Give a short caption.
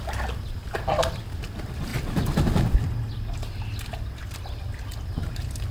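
White domestic ducks calling with harsh, honking quacks in scattered bursts.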